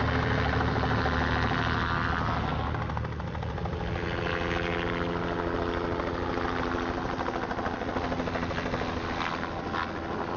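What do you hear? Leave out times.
Helicopter flying low overhead, its rotor and engine running steadily.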